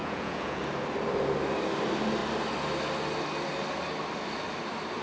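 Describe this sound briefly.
Road traffic on a busy multi-lane road.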